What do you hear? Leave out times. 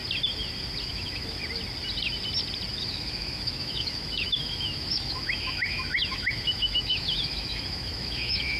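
Many birds chirping and calling in short scattered notes over a steady, high-pitched insect drone.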